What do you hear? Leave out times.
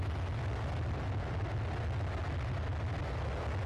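Boeing 767-300 airliner's jet engines on landing. On approach a whine with high steady tones grows louder.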